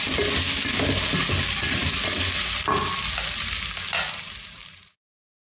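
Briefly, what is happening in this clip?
Washed rice frying with spices in a hot metal pot, sizzling, while a wooden spoon stirs and scrapes it round the pot.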